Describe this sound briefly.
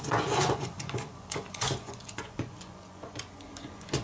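Plastic K'nex rods and connectors clicking and snapping together as pieces are fitted into a model by hand. The clicks are sharp and come irregularly, singly or in small clusters.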